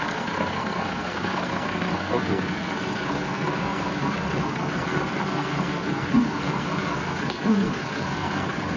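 Perkins marine diesel engine idling steadily, shortly after a cold start.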